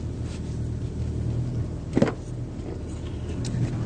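Small boat's motor running steadily at low speed, a continuous low hum, with a couple of short knocks about one and a half seconds in and near the end.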